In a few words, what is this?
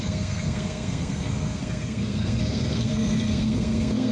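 motor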